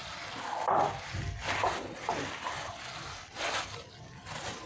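A hand kneading raw beef mince with fried onions in a bowl: irregular squishing and rubbing, with a sharp knock about a second in.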